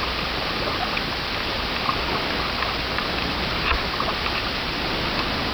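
A kayak being paddled on a river: steady water noise with faint scattered ticks, and one sharp knock about three and a half seconds in.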